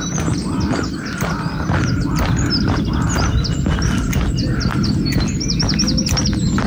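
Several songbirds singing and chirping, with a quick run of repeated high notes near the end, over the walker's soft, regular footsteps on the path.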